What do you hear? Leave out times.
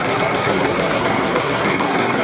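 An engine running steadily.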